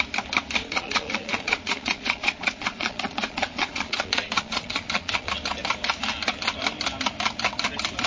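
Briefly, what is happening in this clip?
Eggs being beaten by hand in a plastic jug.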